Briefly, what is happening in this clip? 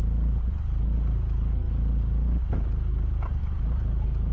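Car engine idling, a steady loud low rumble heard from inside the cabin.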